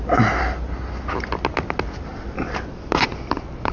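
Scuffs, scrapes and sharp clicks of a person clambering and feeling around in a small sandstone cave, with a short rustle near the start and two clusters of knocks later on.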